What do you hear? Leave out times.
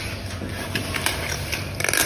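Cats eating dry kibble: faint crunching and chewing.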